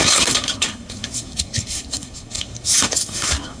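Trading cards being handled as they come out of an opened foil booster pack: a brief rustle of card stock and foil wrapper, then mostly quiet with a few faint clicks and slides of cards near the end.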